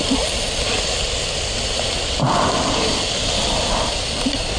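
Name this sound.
grilling meat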